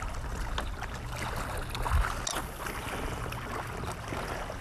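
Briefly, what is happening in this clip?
Water sloshing against a kayak's hull under a steady low rumble. A few sharp knocks and clicks of gear against the boat stand out.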